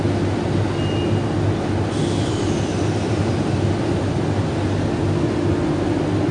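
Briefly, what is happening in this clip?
OMET Multifilm 520 flexo printing press running: a steady mechanical drone with a constant low hum.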